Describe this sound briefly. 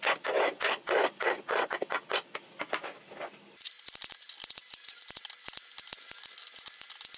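A knife chopping pears on a wooden cutting board: a long run of quick, sharp knocks.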